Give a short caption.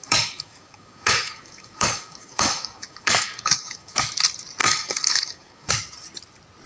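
Machete chopping into the base of a charred tree trunk, sharp wooden strikes.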